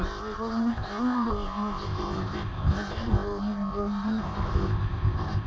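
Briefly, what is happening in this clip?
Motocross bike engine revving hard under race throttle, its pitch climbing and dropping again and again as the rider works the throttle and gears, over a steady low rumble.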